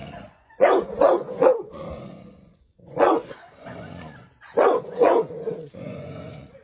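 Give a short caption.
A pit bull–type dog barking at a cobra: loud barks in quick runs, over and over, with short pauses between the runs.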